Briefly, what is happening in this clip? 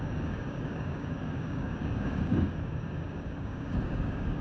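Pullman-Standard R46 subway train running through a tunnel: a steady rumble of wheels on the rails, with a few sharp knocks over rail joints.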